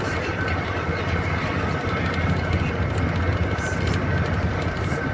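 Bus engine and tyre noise heard from inside the moving bus: a steady low drone with road hiss and light rattling clicks.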